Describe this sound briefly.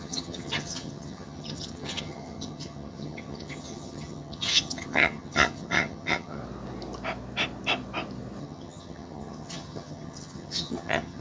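Close-miked eating of noodles: chewing and wet mouth clicks.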